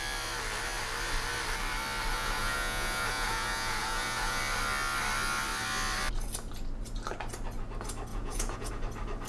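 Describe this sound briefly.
Electric pet clipper running with a steady buzz as it trims around a large dog's paw.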